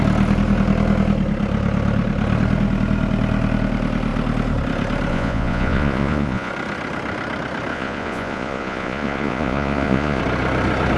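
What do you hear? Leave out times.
Fiat Hesston 70-66 tractor's Fiat four-cylinder diesel engine running, its speed rising and falling several times, with a few sharp knocks along the way.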